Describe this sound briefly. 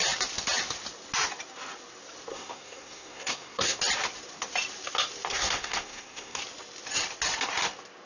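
A metal spatula scraping and clanking against a steel wok as fried chicken wings are tossed in it, over a soft sizzle.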